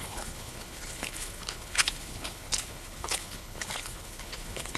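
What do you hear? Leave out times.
A person faintly chewing and biting beef bulgogi gimbap (rice and seaweed roll with crunchy vegetables, egg and beef) close to the microphone: soft, irregular crunches and small mouth clicks.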